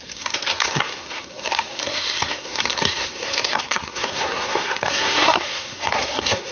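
Hands crumbling and squeezing gritty charcoal cakes under water: an irregular run of sharp crackles and crunches over a grainy rustle, which swells a little past halfway.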